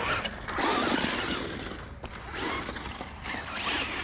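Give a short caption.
Brushless Velineon motors of 2WD Traxxas Slash VXL RC trucks whining, rising and falling in pitch as the throttle comes on and off.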